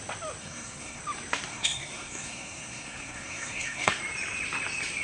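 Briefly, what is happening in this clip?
Rainforest ambience: a faint steady high insect drone, scattered sharp clicks and snaps, and a few short bird chirps.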